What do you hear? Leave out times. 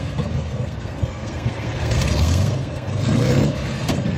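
27-litre Rolls-Royce Merlin-family V12 running in a vintage special, blipped repeatedly.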